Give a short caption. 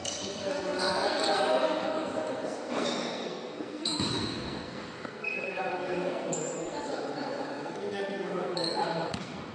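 Basketball being dribbled and bouncing on a wooden gym floor, with repeated sharp thuds and high squeaks of sneakers on the boards, echoing in a large hall.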